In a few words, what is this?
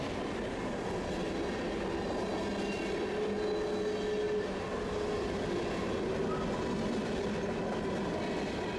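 freight train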